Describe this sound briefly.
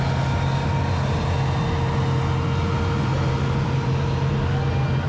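Engines of a column of tracked armoured vehicles, K2 tanks and an armoured bridge-laying vehicle, running in a steady heavy rumble. Faint whines drift slowly up and down in pitch above it.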